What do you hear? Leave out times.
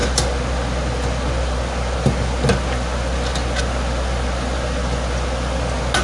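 Small metal parts of a blower fan clinking and clicking as they are handled during reassembly: scattered taps, about a dozen, over a steady low hum.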